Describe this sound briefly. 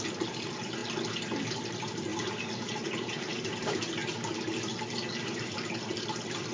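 Steady rushing background noise with a few faint clicks and knocks.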